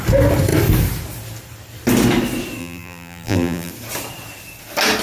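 Wooden interior door being opened: the handle and latch clatter at the start, then three sharp knocks about a second and a half apart, the loudest about one and a half seconds in.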